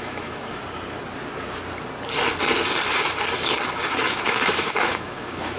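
A person slurping a mouthful of cold noodles (naengmyeon): one long, wet slurp starting about one and a half seconds in and lasting about three seconds.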